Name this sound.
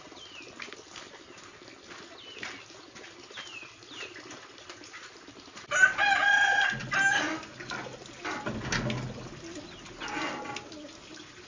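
rooster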